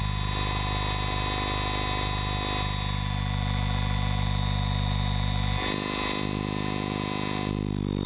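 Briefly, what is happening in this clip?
Mikado Logo 800 Xtreme RC helicopter's electric drive and main rotor, heard close up from on board: a loud, steady whine with several pitches at once, dipping and gliding back in pitch several times as it manoeuvres.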